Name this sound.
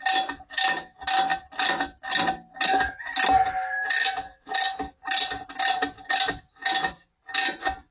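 ratchet wrench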